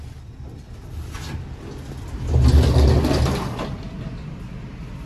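Elevator doors sliding, with a loud low rumble swelling about two and a half seconds in and fading over a second.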